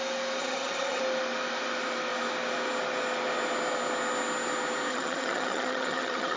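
Revair reverse-air hair dryer running steadily on low heat, its suction motor pulling a section of hair into the wand: a loud rush of air with a steady whine over it.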